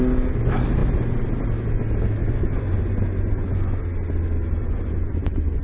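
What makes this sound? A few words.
motorcycle engine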